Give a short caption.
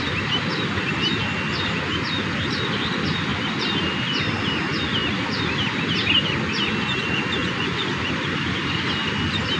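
Sooty-headed bulbuls chirping over and over in quick, short notes, over a steady background hiss.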